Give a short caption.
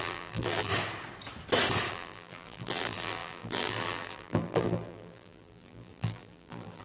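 Wooden beehive frame parts being knocked together during assembly.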